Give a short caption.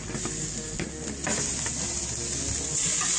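Marinated chicken pieces sizzling on a hot barbecue grill over open flames.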